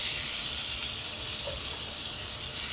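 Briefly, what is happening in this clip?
Shrimp and garlic frying in hot oil in a steel skillet over a gas burner.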